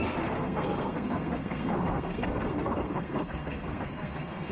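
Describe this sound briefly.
Road traffic noise heard while riding along a busy road: a steady mix of vehicle engines and rushing road noise.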